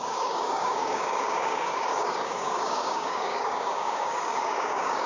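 Handheld gas blowtorch: a click, then the flame burning with a loud, steady rushing hiss.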